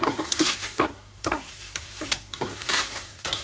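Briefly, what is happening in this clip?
Hands kneading, squeezing and tearing a thick, fluffy red slime. Trapped air gives off rapid, irregular crackles and squishy pops.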